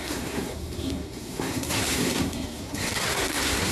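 Clothes being handled and shaken out: irregular rustling of fabric, louder and busier in the last second or so.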